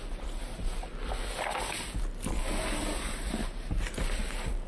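Handling noise from a diamond-painting canvas: its paper sheet and plastic protective film rustling as they are folded over and smoothed flat by hand, with a brief rustle and a couple of soft taps.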